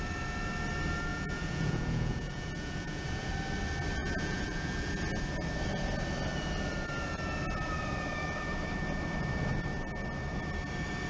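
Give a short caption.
Hydrogen fuel-cell electric race car at speed, heard from onboard: the electric drivetrain whines, its pitch gliding up and down with speed over heavy wind and road noise. A steady high tone runs underneath.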